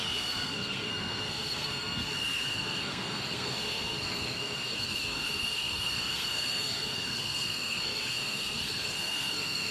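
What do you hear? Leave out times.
F-15 Eagle fighter's twin jet engines running with a steady high whine over a roar.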